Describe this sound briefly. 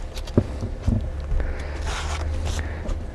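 A steady low hum.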